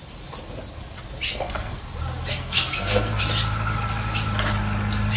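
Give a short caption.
Sparrows and other small birds chirping at a feeder.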